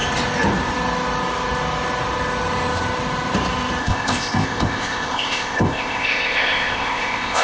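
Cable tray roll forming machine running, making a steady hum with several steady tones as perforated steel cable tray feeds through the forming rollers. Light knocks and clicks come through now and then, and a louder rushing hiss comes in near the end.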